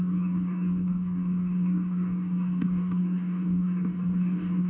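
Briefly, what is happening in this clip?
Steady low electrical hum, unchanging throughout, with a few faint clicks.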